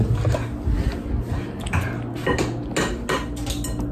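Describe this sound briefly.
A spoon stirring cookie dough in a glass mixing bowl, clinking and scraping against the glass in irregular strokes.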